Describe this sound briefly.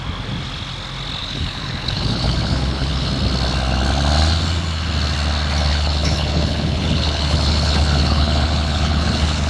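John Deere tractors' diesel engines working hard as one tractor tries to pull another out of the mud. A high whine rides over the engine note.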